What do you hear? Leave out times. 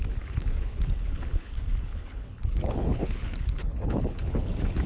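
A mountain bike ridden fast downhill on a dirt trail: wind buffeting the microphone under a steady clatter and rattle of tyres, chain and frame over roots and bumps, with a few louder rushes along the way.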